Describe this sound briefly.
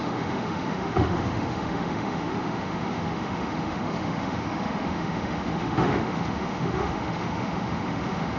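Autocar ACX front-loader garbage truck with a New Way Mammoth body running while its forks and a portable tipper tip a commercial roll cart into the hopper.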